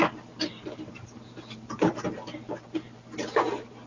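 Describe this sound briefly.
Cardboard action-figure window box with a plastic tray inside being handled and opened: a few scattered taps, scrapes and rustles.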